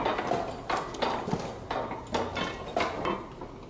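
Antique flywheel-driven platen printing press running, its mechanism clacking in a string of sharp knocks roughly every half second to a second, thinning out near the end.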